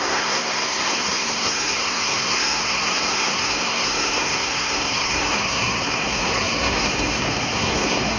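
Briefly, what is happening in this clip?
Radio-controlled model jet's K-80 gas turbine heard close up.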